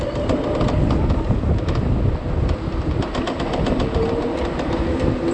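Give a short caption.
OTL Storm electric go-kart's motor whining while driving, its pitch dipping and climbing with speed through the corners, over a steady low rumble of the kart's tyres and chassis on the track.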